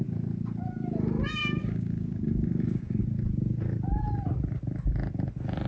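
Snow mink Bengal cat purring steadily and quietly while being stroked, with a few short high chirps over the purr.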